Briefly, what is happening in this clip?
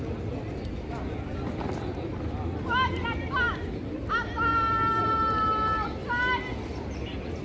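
A drill commander's high voice calling drawn-out parade commands.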